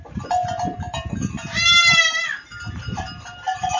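A young goat bleating once, loudly, about two seconds in, a single wavering call just under a second long.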